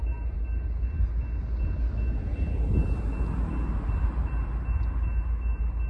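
Freight train rumbling steadily through a grade crossing while the crossing signal rings with a steady tone. A car's tires hiss past on the wet road, loudest about three seconds in.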